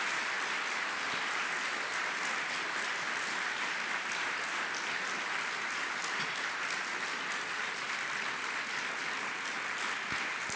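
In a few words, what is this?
applause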